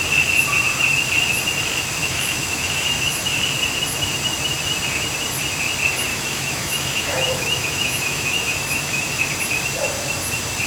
茅埔坑溼地, 南投縣埔里鎮桃米里 - Frogs chirping
Frogs chirping, In Wetland Park
Zoom H2n MS+XY
10 August 2015, 22:56